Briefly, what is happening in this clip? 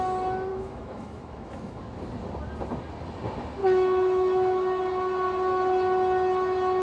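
WAP-4 electric locomotive's horn sounding from ahead of the train.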